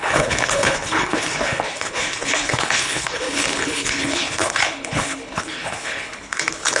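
Plastic insect container and cardboard box handled close to the microphone: a string of sharp clicks and knocks with rustling.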